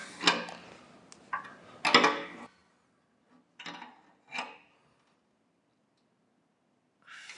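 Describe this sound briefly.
Steel open-end wrench clinking against square-headed bolts as they are tightened down on a cast-iron bandsaw table's trunnion.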